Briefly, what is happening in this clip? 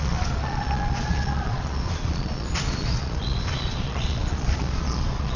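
Outdoor ambience.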